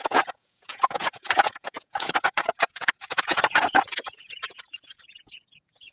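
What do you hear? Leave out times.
Corded power drill running in short bursts, driving or backing out screws in softwood boards. Between the bursts, loose wooden planks knock and clatter together as they are lifted off the frame and stacked.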